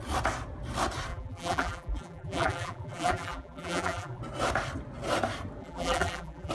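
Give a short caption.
Kitchen knife chopping onions on a plastic cutting board.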